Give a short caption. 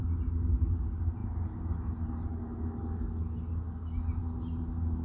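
Outdoor field ambience: a fluctuating low rumble of wind on the microphone over a steady low hum, with scattered small bird chirps throughout.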